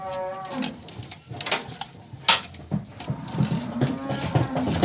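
Metal canister handles clinking and scraping against the neck of a liquid nitrogen semen storage tank as a canister is lifted to take out a straw, with a few sharp clinks, the loudest about two and a half seconds in.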